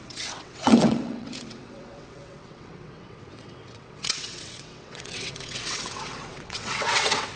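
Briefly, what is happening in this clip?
Metal tools and gear parts being worked by hand.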